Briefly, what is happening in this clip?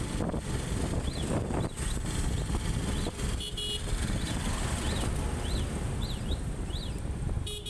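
Wind rush and road noise from a moving motorcycle.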